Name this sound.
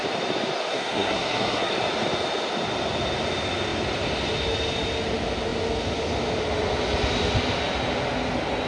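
jet engine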